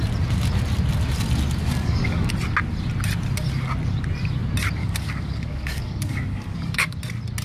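Seafood papaya salad being tossed by hand in a clay mortar: scattered clicks and knocks of ingredients and utensils against the clay, two sharper ones about two and a half seconds in and near the end, over a steady low background hum.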